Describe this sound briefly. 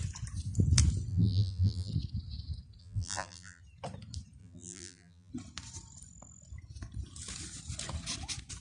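Uneven low rumble with many scattered sharp clicks and crackles around a smouldering bed of charcoal embers.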